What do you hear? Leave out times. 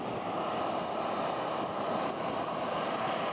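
Boeing 737-800's CFM56 jet engines running at taxi power: a steady rushing whine as the airliner rolls past.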